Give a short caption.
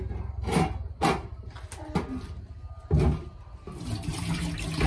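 A few knocks and clatters.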